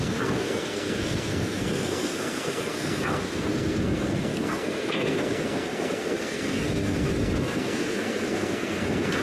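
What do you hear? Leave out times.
Kobelco crawler excavator's diesel engine running steadily under load while it loads soil into a dump truck.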